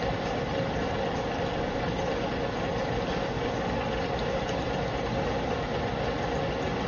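Steady mechanical drone, engine-like, with a faint steady tone running through it.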